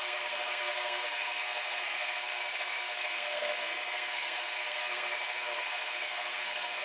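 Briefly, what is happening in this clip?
Milling machine spindle running with a long end mill side-cutting the bosses of a small metal part: a steady whine of several tones over the hiss of the cut.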